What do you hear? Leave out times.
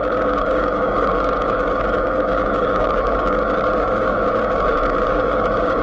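Motorcycle engine running at a steady, unchanging pitch while cruising at an even speed.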